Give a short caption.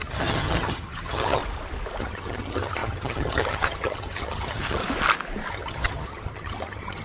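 Small lake waves lapping and splashing against shoreline rocks in an irregular patter, with a low wind rumble on the microphone at times.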